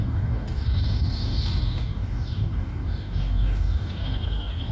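Small songbirds calling in a garden: a few separate whistled notes, one arching up and down, some sliding down, and a short rapid trill about four seconds in, over a faint low rumble.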